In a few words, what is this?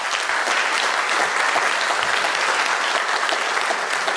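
applause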